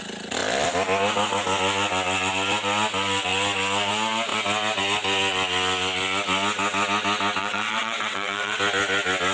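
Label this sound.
chainsaw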